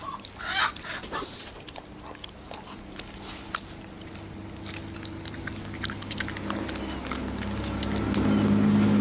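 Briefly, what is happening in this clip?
A Shiba Inu gnawing and crunching on boiled chicken bones, with scattered sharp clicks of teeth on bone.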